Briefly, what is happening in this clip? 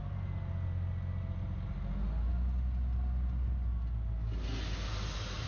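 Dump truck's diesel engine running with a wavering whine.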